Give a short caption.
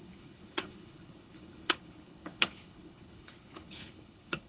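Kitchen handling sounds.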